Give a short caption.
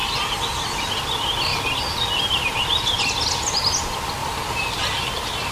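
Several songbirds calling with short chirps and trills, over a low steady outdoor rumble.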